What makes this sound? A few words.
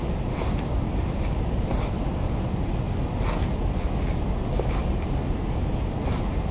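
insect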